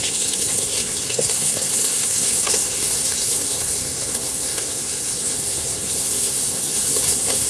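Roughly chopped onions sizzling in hot oil in a pressure cooker, a steady hiss, as they are stirred with a wooden spatula that knocks against the pot now and then.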